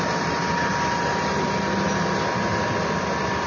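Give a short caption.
Hitachi EX200 excavator's diesel engine running steadily with a hydraulic whine.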